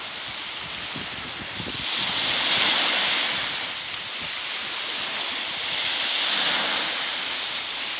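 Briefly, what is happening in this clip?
Small waves breaking and washing up a sandy lake shore.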